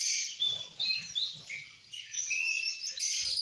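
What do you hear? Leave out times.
A flock of small cage finches, Gouldian finches among them, chirping constantly in quick high calls.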